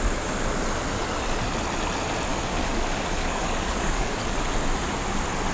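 Shallow creek water rushing over bedrock ledges and rocks: a steady wash of running water.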